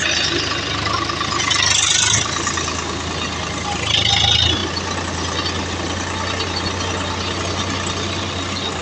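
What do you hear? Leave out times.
Mahindra Arjun tractor's diesel engine running steadily while driving, heard from the driver's seat.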